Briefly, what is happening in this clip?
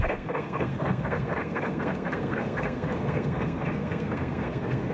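Garden-railway model train rolling past, its wheels clicking rapidly and evenly on the track over a low rumble.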